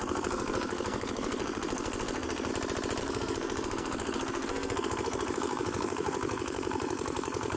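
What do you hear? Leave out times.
8 hp single-cylinder diesel engine of a water pump set running steadily with a fast, even chugging beat, while the pump throws a gushing stream of water from its discharge pipe.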